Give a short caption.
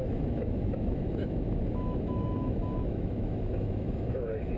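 Cab noise inside a 2005 Chevrolet C4500 ambulance at highway speed: a steady rumble of its Duramax diesel engine and the road.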